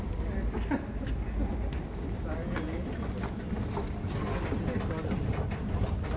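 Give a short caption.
Underground metro station ambience: a steady low rumble, with scattered footsteps and the chatter of passengers.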